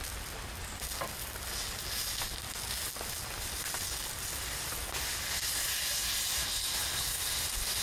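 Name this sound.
steak sizzling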